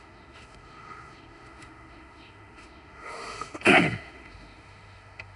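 A man coughs once, sharply, about four seconds in, just after a short intake of breath.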